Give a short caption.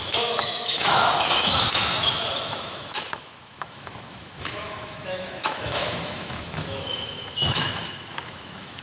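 Court shoes squeaking and feet thudding on a wooden sports-hall floor as a badminton player moves quickly around the court, with many short high squeaks throughout.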